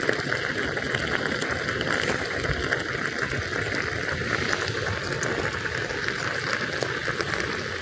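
Aluminium stovetop moka pots on a campfire hissing and bubbling steadily as the coffee boils, with fine crackles throughout.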